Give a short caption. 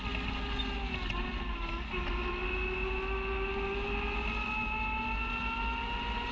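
Side-by-side UTV driving along a trail: the engine runs at a steady pace with a high whine in several pitches, over a heavy low rumble.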